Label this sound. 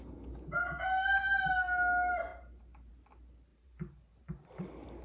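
animal call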